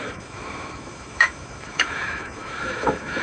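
A quiet pause with soft breaths and two short, sharp clicks a little over half a second apart near the middle.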